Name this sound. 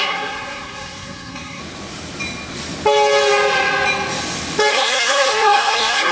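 freight train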